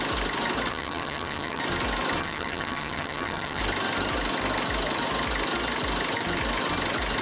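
A motor vehicle's engine running steadily, heard from on board, with an uneven low rumble under it.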